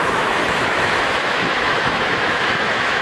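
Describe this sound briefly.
Ocean surf: waves breaking and washing up a sandy beach in a steady rush.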